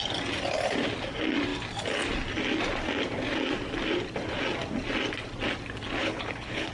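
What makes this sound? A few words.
chewing cereal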